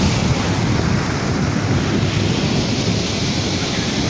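Small waves breaking and washing up the beach in a steady rush, with wind buffeting the microphone.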